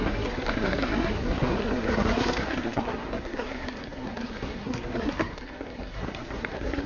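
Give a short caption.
Mountain bike descending a dirt trail at speed: a steady rush of tyre and wind noise, with rattling and several sharp knocks as the bike hits bumps.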